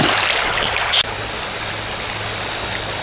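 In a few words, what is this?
water splash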